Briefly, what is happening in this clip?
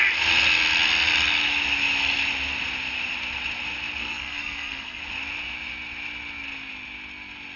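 Single-cylinder four-stroke engine of a Yamaha TTR125 dirt bike running at a steady pitch under heavy wind rumble.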